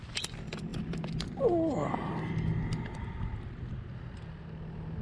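Camera handling noise, a run of clicks and knocks as it rubs against denim, over a steady low hum. A short falling squeal about one and a half seconds in.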